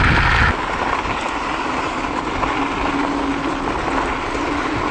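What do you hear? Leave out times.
Ride noise from an electric scooter with knobby off-road tyres rolling over a dirt and gravel trail.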